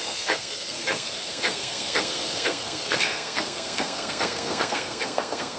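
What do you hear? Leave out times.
A narrow-gauge steam tank locomotive and its train pulling away and passing.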